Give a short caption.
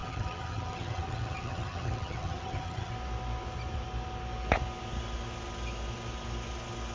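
A small USB micro fan running steadily: a low rumble of moving air with a thin, even whine.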